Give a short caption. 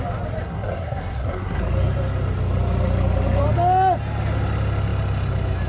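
Tractor engine running.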